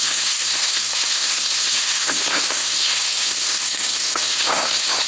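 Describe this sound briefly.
Bacon and sausages sizzling steadily in a frying pan.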